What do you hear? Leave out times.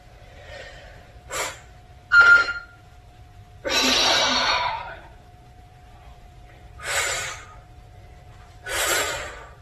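A woman's heavy breaths under exertion during kettlebell reps.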